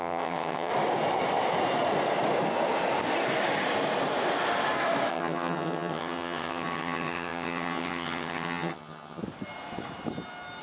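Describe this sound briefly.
Electric commuter train rolling along the platform with a steady rumble of wheels on rails. After a cut, an electric multiple unit pulls away, and its traction motors give a series of rising whines that climb in repeated steps as it accelerates.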